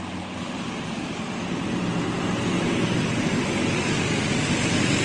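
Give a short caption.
Diesel engine of a mobile wood chipper-shredder running steadily.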